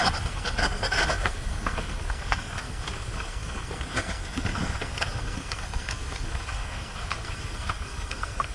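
Horse hooves clopping on a rocky trail: irregular sharp clicks of shod hooves striking stone, a little louder in the first second or so, over a steady low rumble.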